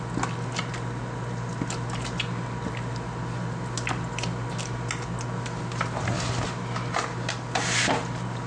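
Hands working a wet, chopped-herb seasoning into slits in a raw pork shoulder: soft squishing and scattered light clicks and taps. Near the end, a brief crinkly rustle as the meat is lifted in its aluminium foil pan, all over a steady low hum.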